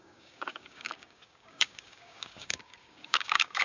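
Hunting rifle being reloaded: a series of sharp metallic clicks and small rattles as cartridges are loaded, spaced out at first and coming thick and fast near the end.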